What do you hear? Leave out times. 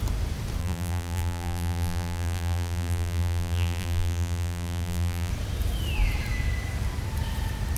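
Outdoor ambience with a steady low rumble and scattered faint clicks. Several short, high animal calls come through, a few of them sliding down in pitch.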